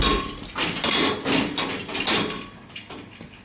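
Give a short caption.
A run of knocks, thumps and scraping noises.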